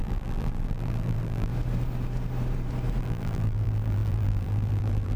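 Cummins turbo-diesel in a Dodge Ram running under way, a steady low drone that steps down a little in pitch about three and a half seconds in.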